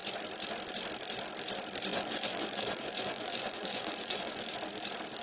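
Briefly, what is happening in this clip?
Bicycle freewheel ticking rapidly and evenly as a mountain bike coasts.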